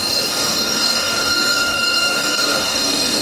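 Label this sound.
CNC lathe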